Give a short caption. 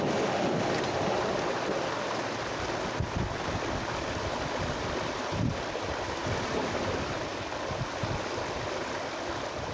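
Steady rain, an even hiss of falling water without a break.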